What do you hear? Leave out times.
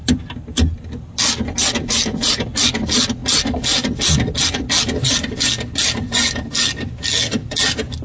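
Hand ratchet clicking in long runs of quick clicks with short pauses between, as the bolts holding a window regulator motor to the door are tightened down.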